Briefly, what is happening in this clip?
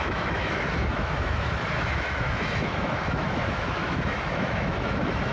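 Jet airliner engines running at an airport: steady broad engine noise.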